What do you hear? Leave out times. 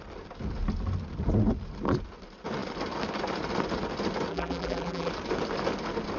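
Rain on a vehicle's windshield and roof, growing steadily heavier.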